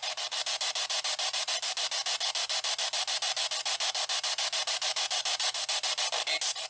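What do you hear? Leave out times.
Hiss and static from a small handheld speaker, chopped rapidly and evenly as a ghost box sweeps through radio stations, with no clear words.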